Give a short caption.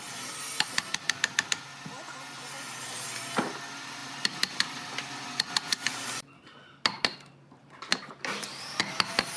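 A steel chisel being driven into and levering chunks off a thick block of wood, giving sharp knocks in quick clusters over a steady workshop background noise.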